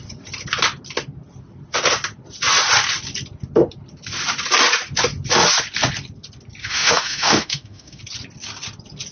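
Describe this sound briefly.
Packing tape being slit with a blade and pulled away from a styrofoam shipping crate.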